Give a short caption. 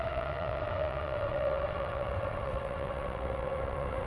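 C-5 Galaxy jet engines whining as they wind down after touchdown.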